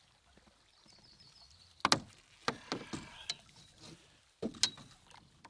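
A snagged, waterlogged stick hauled into a canoe on a fishing line, knocking against the hull: one loud knock about one and a half seconds in, a quick cluster of clunks a second later and two more near the end, over a low hum of wind and water.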